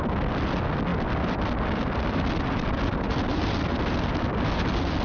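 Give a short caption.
Strong wind blowing over the microphone: a steady noise with no break.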